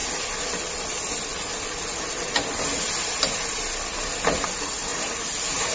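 Boiled beef chunks and tomato paste sauce sizzling in a granite-coated pot while a wooden spoon stirs them. A few light knocks of the spoon against the pot come through the steady frying hiss.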